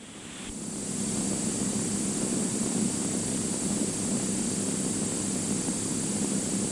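Steady cockpit noise of a Cirrus SR22's six-cylinder piston engine, propeller and airflow, heard inside the cabin at reduced power on approach. The radio audio cuts off sharply just after the start, and the engine and wind noise fades up over about a second, then holds even, with a faint high steady tone above it.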